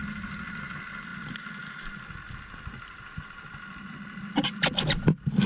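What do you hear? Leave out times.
Underwater sound picked up by an action camera in its waterproof housing while diving over a weedy seabed.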